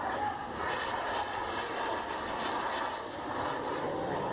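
Jet aircraft engine noise from a display jet flying past, steady and continuous.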